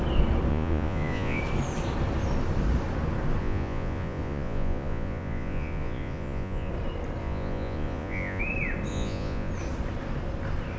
Wiewiórcza, Gdańsk, Poland - landing plane flyover, birdsong
LOM Mikrousi mounted binaurally, into a Tascam DR-100 mk3. An airliner jet landing at the nearby Lech Walesa Airport (GDN).
województwo pomorskie, Polska, 5 June